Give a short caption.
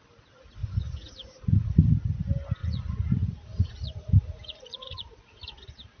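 Birds calling: many short, high, falling chirps.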